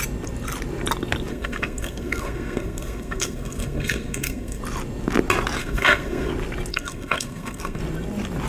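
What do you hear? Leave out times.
Close-miked eating of gravy-and-cheese-covered fries.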